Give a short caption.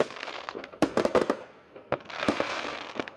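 New Year's fireworks going off all around: a rapid, irregular string of sharp bangs from firecrackers and aerial shells.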